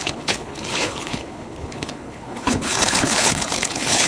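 Plastic bags crinkling as yarn skeins and a bottle wrapped in plastic are handled in a cardboard box: scattered crackles at first, denser rustling in the second half.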